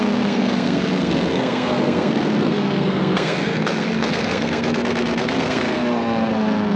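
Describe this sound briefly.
Piston-engined propeller aircraft in an air battle, heard on an old 1940s film soundtrack. The engines' pitch falls again and again as planes dive and pass, over a steady rumble.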